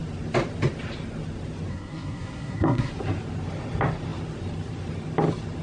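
Two light taps of a small mesh sieve dusting cocoa powder, about half a second in, then three separate knocks as a stainless steel tray is shaken to roll cocoa-dusted truffles around in it.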